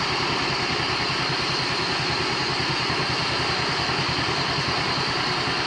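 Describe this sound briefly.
Small stationary engine of a band sawmill running steadily at idle, with no log being cut.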